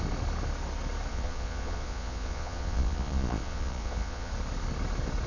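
BMW R1250 GS Adventure's boxer-twin engine running as the motorcycle rides along a gravel road, under a steady low rumble of wind and road noise. The engine pitch rises briefly about three and a half seconds in.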